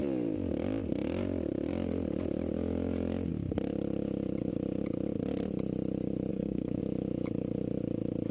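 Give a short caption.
Quad bike (ATV) engine running under load on a steep rocky climb, the revs rising and falling as the rider works the throttle.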